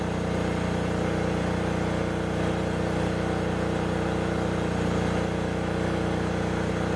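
Generator sold as a 7 kVA unit, running steadily under a heavy load of about 3.3 kW, with two vacuum cleaners running alongside it.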